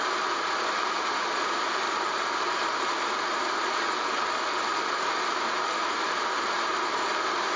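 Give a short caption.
Film projector running, a steady mechanical whir with a light rattle that does not change from shot to shot.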